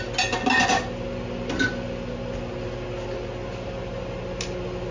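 A metal utensil clatters against a pan several times in quick succession, then knocks once more, as a cooking steak is checked. A steady appliance hum with a few held tones runs beneath.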